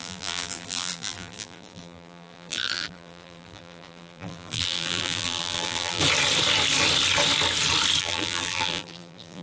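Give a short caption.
Kitchen tap running into an enamel bowl as rice is rinsed at the sink: two loud runs of water.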